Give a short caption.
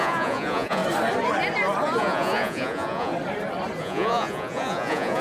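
Crowd chatter: many people talking at once, a steady babble of overlapping voices with no single speaker standing out.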